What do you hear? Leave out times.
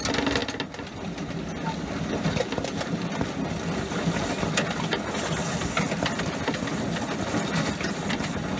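Miniature 7¼-inch-gauge steam locomotive running along the track, heard from the footplate as a steady, loud mix of engine and wheel-on-rail noise.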